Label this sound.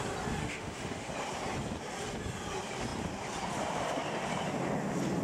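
freight train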